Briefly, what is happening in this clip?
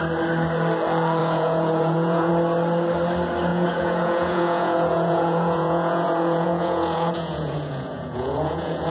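Car engine held at high revs as the car spins donuts, with tyres screeching on the tarmac.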